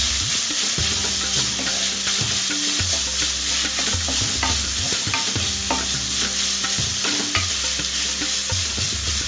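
Bacon sizzling steadily as it fries in a stainless steel pan, with a wooden spoon stirring and scraping through it and a few light knocks of the spoon against the pan.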